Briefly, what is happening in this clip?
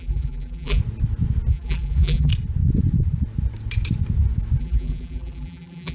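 Irregular clicks and clinks of lug nuts and a wrench being worked while a wheel is refitted, over a steady low hum.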